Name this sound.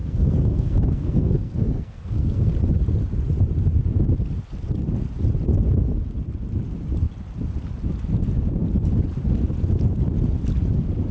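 wind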